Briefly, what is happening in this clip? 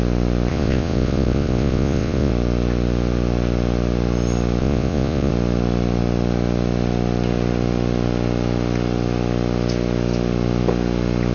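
Steady electrical hum with a stack of even overtones and a faint high whine, unchanging in pitch and level; it is the background hum of an old video recording, with no other sound in it.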